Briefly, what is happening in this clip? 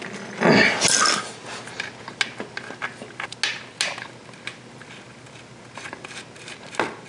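Light handling noises: scattered small clicks and taps of hands and small parts around the engine.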